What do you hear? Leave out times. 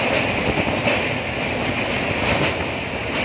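Passenger train running over a steel truss bridge, heard from inside the coach at the window.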